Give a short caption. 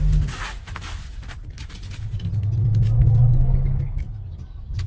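Dry leaves and seed pods crackling and rustling as they are disturbed.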